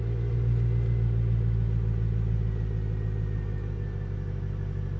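BMW E9X M3's 4.0-litre S65 V8 idling steadily through a Megan Racing catless exhaust system.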